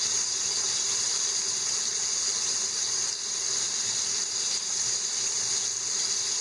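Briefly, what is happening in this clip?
Opened horse mackerel deep-frying in a pan of hot oil with ginger and garlic: a steady, even sizzle of bubbling oil.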